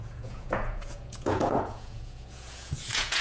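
Light handling taps and knocks as a printed paper sheet is picked up off a tabletop and handled: a few scattered taps, one sharper knock about one and a half seconds in, and a louder cluster near the end.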